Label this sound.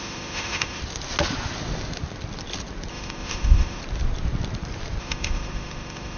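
campfire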